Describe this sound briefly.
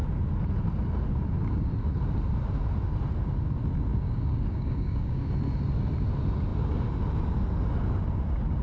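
Motorcycle ride heard from the rider: a heavy, steady wind rush on the microphone over the Triumph Street Triple's three-cylinder engine running under way.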